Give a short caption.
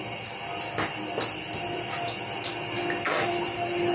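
Kitchen clatter at a gas stove: scattered knocks and clinks of a bottle and utensils, with two short noisy bursts.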